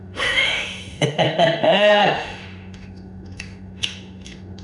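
A man biting into and chewing a crunchy puffed-grain snack with dried boba pearls: a crunch as he bites, a short hummed 'mm' about one and a half seconds in, then scattered small crunches as he chews.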